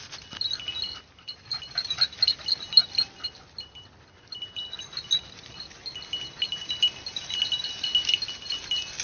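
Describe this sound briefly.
A small metal bell on a hunting beagle's collar, jingling in uneven bursts as the dog moves through the brush, with a thin high ringing.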